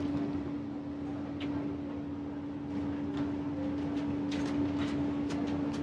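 A kitchen ventilation fan hums steadily with one constant low tone. A few light clicks of utensils come near the end.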